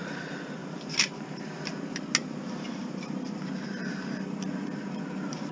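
Steady low hum of an idling vehicle engine, with a few sharp clicks between about a half and two seconds in as a utility knife is taken out and handled.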